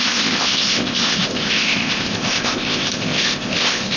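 Thin paper napkin being torn and pulled away in strips from the edges of a glued board: soft, irregular crackling and rustling of tissue paper.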